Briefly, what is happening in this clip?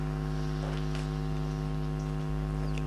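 Steady electrical mains hum from an open sound system, a stack of buzzing tones, with a few faint ticks.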